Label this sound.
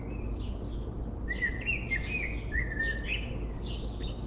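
songbird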